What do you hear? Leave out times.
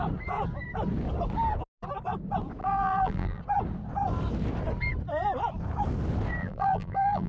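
Heavy wind buffeting on a front-row action camera riding the Mako roller coaster, with riders screaming and whooping in short cries that rise and fall in pitch.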